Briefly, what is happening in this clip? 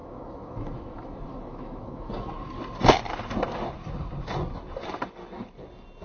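Road noise inside a moving car.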